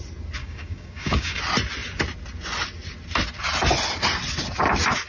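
Picture-book pages being turned by hand: paper rustling and sliding, with several short soft taps and flaps, the sharpest about three and a half seconds in and again near the end.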